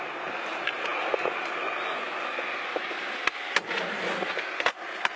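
Skateboard wheels rolling steadily over smooth concrete. From about three and a half seconds in come a handful of sharp clacks as the board and trucks pop and hit a concrete ledge and land.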